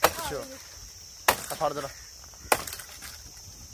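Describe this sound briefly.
Small hatchet chopping cut tree branches.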